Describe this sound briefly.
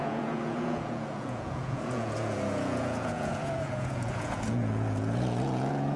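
Historic rally cars driving hard through a hairpin one after another, their engines revving up and dropping again and again through the gear changes.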